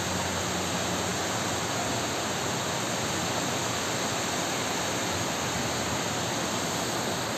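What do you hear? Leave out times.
Heavy downpour: a steady rushing noise of rain falling and water running off.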